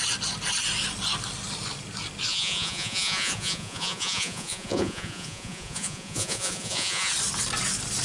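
Paper and card stock rustling and rubbing as they are handled and slid against each other, in irregular swishes with a couple of sharp taps about halfway through.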